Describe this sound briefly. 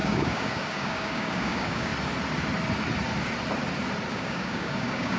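Twin turbofan engines of an Embraer E175 jet running at taxi power: a steady rushing roar with a faint steady whine, growing louder as the aircraft taxis toward the listener.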